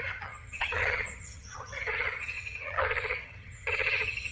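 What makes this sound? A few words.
frog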